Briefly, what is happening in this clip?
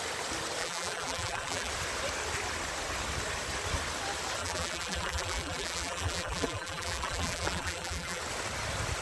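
Heavy rain falling steadily.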